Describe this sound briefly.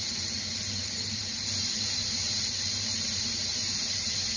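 Broccoli florets sizzling in olive oil in a heavy pan on high heat.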